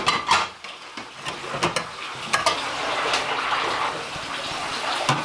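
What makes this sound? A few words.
water tap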